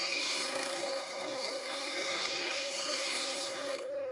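Bench grinder grinding a steel bowl gouge against its white wheel while shaping the gouge's fingernail grind: a loud, harsh grinding noise over the grinder's steady hum. About four seconds in the grinding stops as the gouge comes off the wheel, and the grinder keeps running.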